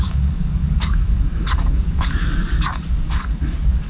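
Oiled piston being pushed in and out of a small brass model steam engine cylinder by hand, a short soft click or squish at each stroke, about two a second, over a low steady hum.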